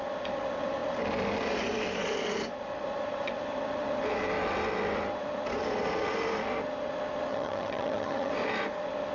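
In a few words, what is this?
wood lathe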